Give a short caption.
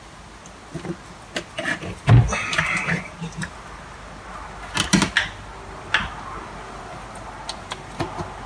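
A few sharp knocks and light taps and clicks as a booster pump is handled and held against a drywall wall to mark its screw holes.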